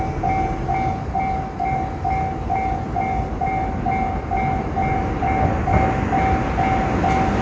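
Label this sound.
level crossing alarm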